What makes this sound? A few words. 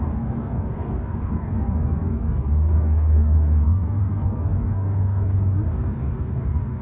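car engine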